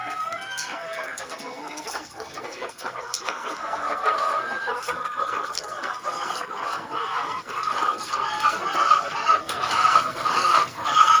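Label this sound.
chickens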